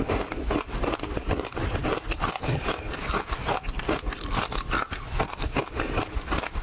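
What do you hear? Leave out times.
Ice frozen with basil seeds being bitten and crunched, a dense unbroken run of sharp cracks and crackles as the pieces break and are chewed.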